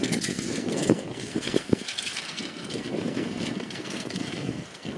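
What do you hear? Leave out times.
Bicycle rolling past close by on a rough road, the tyres running over the surface with scattered clicks and knocks from the bike.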